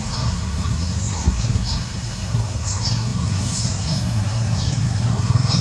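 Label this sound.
birds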